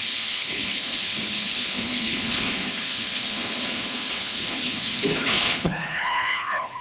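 Compressed air blasting from a hose nozzle into a microwave, a loud steady hiss that whirls the flour inside into a dust cloud, cutting off suddenly about five and a half seconds in.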